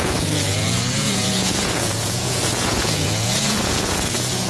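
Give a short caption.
Backpack brush cutter running and cutting grass and weeds.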